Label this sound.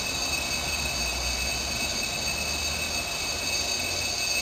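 compressed air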